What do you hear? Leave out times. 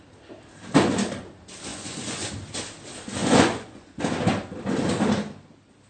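Groceries being unpacked by hand from plastic delivery crates.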